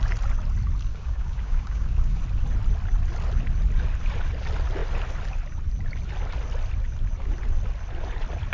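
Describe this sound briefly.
Water splashing and sloshing in the shallows as a person wades and works a landing net, with irregular splashes over a steady low rumble.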